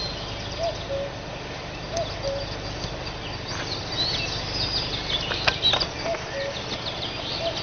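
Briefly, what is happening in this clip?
Birds singing: songbirds chirp and trill high up over a low call repeated steadily through the whole stretch.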